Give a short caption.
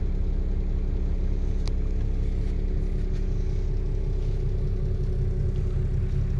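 Diesel engine of a Karosa 936 coach idling steadily, a low even hum heard from inside the passenger cabin.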